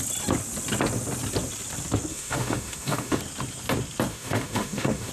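Footsteps knocking on a bridge deck as several people walk across it: an irregular run of sharp knocks, two or three a second. Behind them runs a steady high-pitched chirring of night insects.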